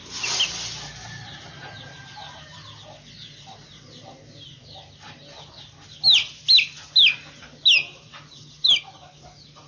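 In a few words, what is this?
chicken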